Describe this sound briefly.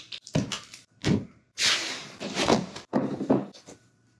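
A cardboard jigsaw-puzzle box and its contents handled.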